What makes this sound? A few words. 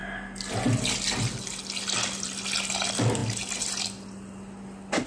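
pouring water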